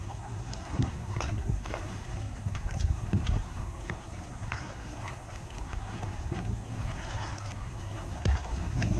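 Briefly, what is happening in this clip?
Kayak paddling on calm water: a steady low rumble with scattered paddle splashes and drips.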